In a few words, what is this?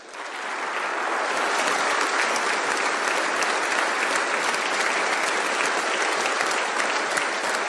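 audience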